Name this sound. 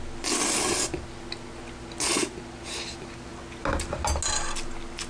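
chopsticks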